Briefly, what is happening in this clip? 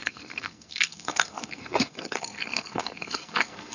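Close-miked eating sounds: kongguksu (soy-milk noodles) slurped up from the bowl and chewed, with many wet mouth clicks and smacks. A few longer slurps stand out.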